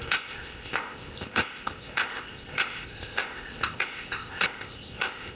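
Hand hammer forging a red-hot steel blade on a round post anvil: sharp, evenly paced blows about every 0.6 seconds, with a few lighter taps between them.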